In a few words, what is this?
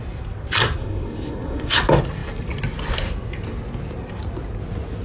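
slime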